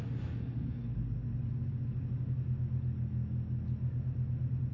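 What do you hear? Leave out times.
Polaris Pro R four-cylinder engine, fitted with an aftermarket header and a 3-inch straight-through muffler, on an engine dyno at the top of a full-throttle pull near 8,800 rpm.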